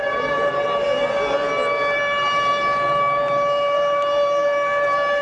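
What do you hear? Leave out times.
Air-raid siren wailing through the concert PA as the band's walk-on intro.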